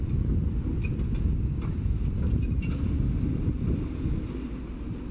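Heavy diesel engine of a crawler excavator running with a steady low rumble, with a few faint clinks over it; the rumble eases a little near the end.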